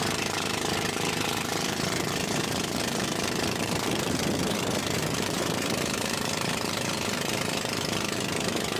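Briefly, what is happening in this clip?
Bangka outrigger boat's engine running steadily under way, with the hiss of water and wind over the boat.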